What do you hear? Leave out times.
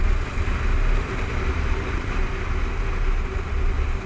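Kawasaki KLR 650 single-cylinder dual-sport motorcycle running steadily under way on a gravel road, with wind rumbling on the microphone.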